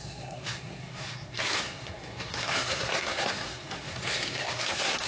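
Irregular bursts of dry rustling and crackling, the loudest about one and a half seconds in.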